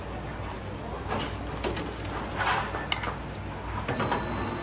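Kitchen clatter: a metal ladle and bowls clinking and knocking several times against a steel counter and pot while food is dished up, over a steady low hum.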